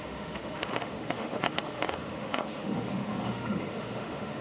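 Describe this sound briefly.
Aquarium pumps and circulating water running with a steady low hum and rushing noise.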